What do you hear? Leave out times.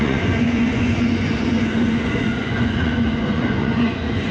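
Diesel-hauled container freight train passing close by.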